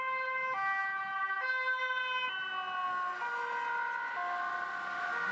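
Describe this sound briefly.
Ambulance two-tone siren alternating between a high and a low note.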